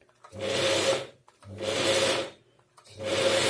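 Chaika 132M sewing machine running on its electric drive in three short bursts of about a second each. It starts and stops as the power cable is bent, because one of the cable's wires is broken and makes contact only when flexed.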